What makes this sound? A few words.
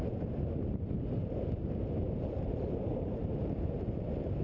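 wind noise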